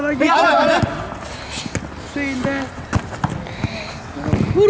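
Men shouting during a football game, with about four sharp thuds of a football being kicked.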